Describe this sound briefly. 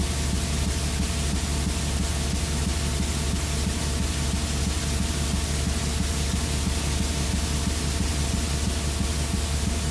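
Steady low electrical hum with a fast buzzing pulse and an even hiss, and no programme sound: the noise floor of blank videotape playback.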